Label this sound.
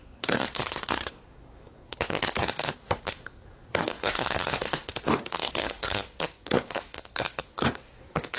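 fireworks cake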